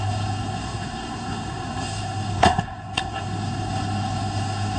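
Husqvarna splitting maul striking a firewood round once, a sharp crack about two and a half seconds in, followed half a second later by a lighter knock.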